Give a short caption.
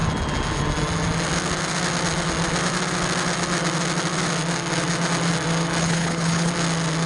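DJI quadcopter's electric motors and propellers buzzing loudly, heard through a small keychain camera mounted on the drone itself: a steady hum whose pitch drifts up and down as the drone manoeuvres, over a constant hiss of rushing air.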